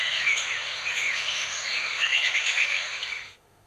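Birds chirping over a steady outdoor hiss, with many quick, high chirps, cutting off shortly before the end.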